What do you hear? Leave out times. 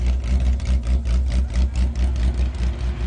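Car engine pulsing unevenly at low revs.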